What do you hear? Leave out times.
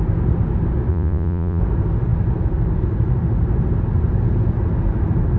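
Steady low rumble of tyre and engine noise from inside a car cabin cruising at motorway speed.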